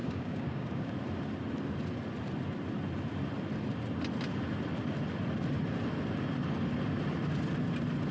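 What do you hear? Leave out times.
Lorry's diesel engine running under way, with steady road and tyre rumble.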